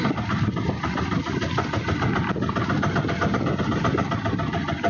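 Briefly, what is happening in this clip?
Outrigger fishing boat's engine running steadily, with a fast, even pulse.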